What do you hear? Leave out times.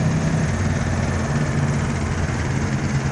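Jet engine noise of a departing Boeing 787 climbing away after takeoff.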